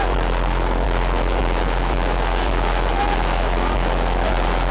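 Loud, steady engine noise from running vehicles, holding an even level throughout, with faint voices underneath.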